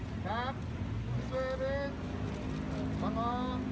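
A few short spoken words over a steady low background rumble and hum, like city traffic or an engine running.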